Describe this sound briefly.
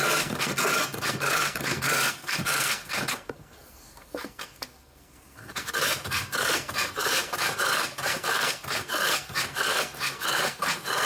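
Hook tool cutting a spinning wooden bowl blank on a pole lathe: a rasping sound of wood being shaved, in quick repeated strokes.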